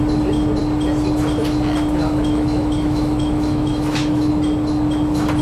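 Sightseeing train moving slowly out of a station, heard from inside the carriage: a steady hum over a low rumble, with faint regular high ticking and a few light clicks.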